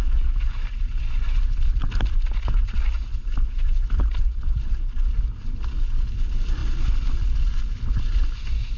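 Mountain bike rolling fast down a dirt forest trail, with wind buffeting the microphone as a heavy low rumble. Tyres crunch over dirt and leaves, and the bike gives scattered sharp rattles and knocks over roots and rocks, with a cluster of them near the end.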